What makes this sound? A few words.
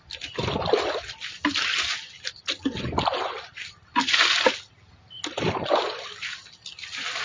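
water splashing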